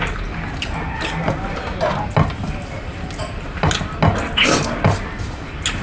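Fingers mixing and squishing rice on a metal plate, with a few sharp clicks of fingers and rice against the plate, one about two seconds in and a cluster of four between three and a half and four and a half seconds in.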